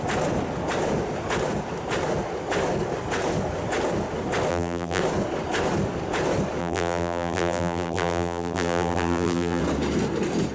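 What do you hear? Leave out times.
EP20 electric locomotive and its 'Strizh' passenger train approaching and passing at speed.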